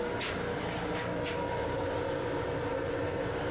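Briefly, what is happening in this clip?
Steady hum of a Long Island Rail Road M7 electric railcar heard from inside its small restroom, with one strong steady tone. Scattered sharp clicks and knocks come through it.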